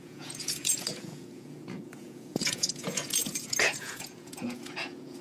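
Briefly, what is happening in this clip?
Small fluffy white dog worked up into a frenzy, barking and whimpering in fits.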